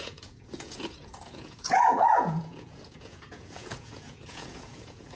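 Tortilla chips crunching as two people chew, in small clicky crackles. About one and a half seconds in, a loud two-part vocal sound cuts through.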